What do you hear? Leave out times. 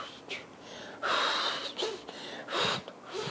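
A child making short, breathy huffs and whispery mouth noises, in uneven bursts with short gaps between them.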